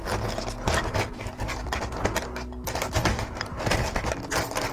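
Chunks of dry ice and chocolate malt balls clattering in a bowl as they are stirred with a plastic scoop: a rapid, irregular run of clicks and knocks.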